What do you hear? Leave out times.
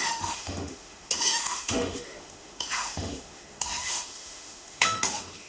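A metal spatula scrapes and stirs macaroni in a metal pan in irregular strokes.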